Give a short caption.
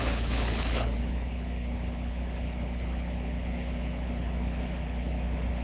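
Electra AAA airless arc gouging rod burning into steel.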